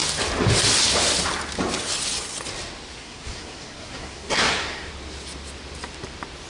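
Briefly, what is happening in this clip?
Loose shredded paper and paper envelopes rustling and crinkling as they are handled and shifted by hand, in several short bursts with quieter stretches between.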